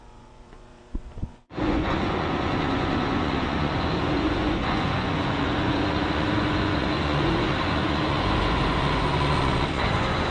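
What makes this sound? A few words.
truck engine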